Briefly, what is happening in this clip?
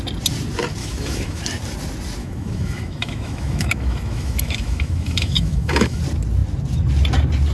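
Small metal clinks and scrapes of tools and fasteners as the screws of the Harley primary case's derby cover are worked loose, over a steady low rumble.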